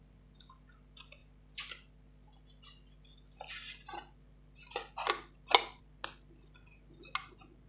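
Thin 2.5 mm plywood pieces lightly clicking, tapping and scraping as they are handled and slotted together, a scatter of faint separate taps that bunch up between about three and a half and six and a half seconds in.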